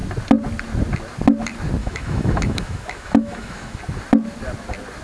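Marching snare drum jolted as its player walks: sharp knocks with a short drum ring, about one a second with a longer gap in the middle, over a low rumble of movement.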